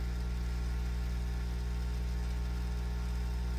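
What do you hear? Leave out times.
Hot-air reflow station running steadily, its blower giving a low, even hum with a faint airy hiss, as the nozzle heats a small circuit board to remelt and reflow its solder joints.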